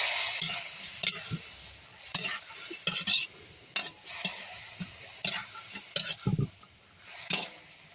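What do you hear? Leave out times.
Sliced bitter melon (ampalaya) hitting hot oil in a wok with frying onion and garlic.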